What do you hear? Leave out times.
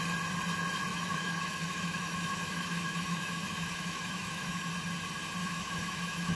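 Electric motor running steadily, pushing air through the refrigerator's tubing to flush out the cleaning solvent: an even hum with steady higher whining tones.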